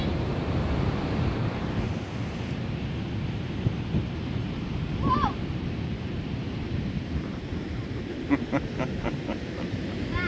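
Steady rushing noise of ocean surf, with wind on the microphone. A short high voice-like call cuts through a few times.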